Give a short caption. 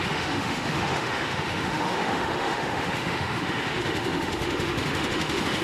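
5-inch gauge Bagnall-style live steam locomotive running, with steam blowing past the cylinders and up the chimney as a steady rushing noise. This is blow-by, which the owner suspects comes from a scored port face and worn D-valve letting steam bypass straight into the exhaust port.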